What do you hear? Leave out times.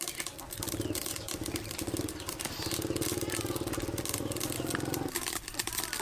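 Sharp clicks and taps of a kitchen knife peeling and trimming garlic cloves against a wooden cutting board.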